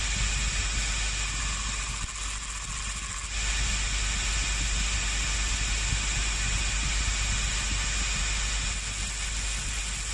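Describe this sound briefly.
Cobbler's finishing machine running, its rough sanding band grinding a stiletto heel tip to smooth the worn, uneven heel flat.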